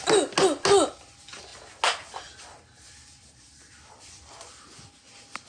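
Three short pitched vocal cries from a person in the first second, then a single sharp knock about two seconds in, with toys being handled; after that only a faint steady hum and a small click near the end.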